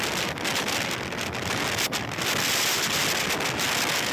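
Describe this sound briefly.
Wind buffeting the microphone: a loud, steady rush with no break.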